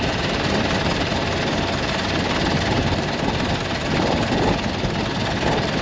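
Steady engine noise from a rollback recovery truck idling close by while it sits stuck in soft sand.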